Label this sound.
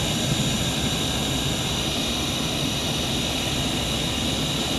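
balloon burner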